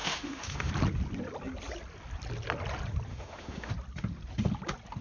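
Sea water slopping against the side of a small boat, with wind rumbling on the microphone and a few light knocks, louder and hissier in the first second.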